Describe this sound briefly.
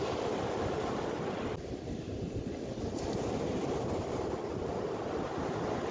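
Sea waves breaking and washing up a sandy beach.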